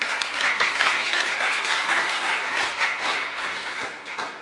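Audience applauding, starting all at once and dying away near the end.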